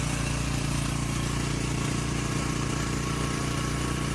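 A boat's engine running steadily at idle: a loud, even, low hum with a fast rattling pulse.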